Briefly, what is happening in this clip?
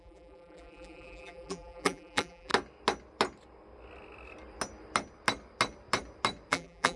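A drill press runs steadily as its bit drills holes through the back of an antique Westinghouse fan's metal motor housing.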